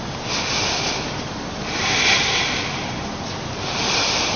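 A woman's slow, soft breathing, very faint: three long breaths about a second and a half apart.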